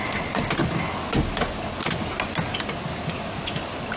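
A scatter of small sharp plastic clicks and taps as a 5 amp fuse is worked out of a truck's under-dash fuse panel by hand, the loudest about one and a half seconds in, the clicks thinning out after about three seconds.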